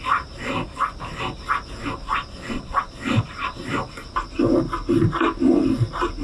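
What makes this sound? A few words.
spokeshave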